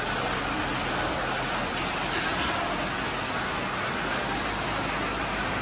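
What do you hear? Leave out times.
Steady background noise of a car workshop.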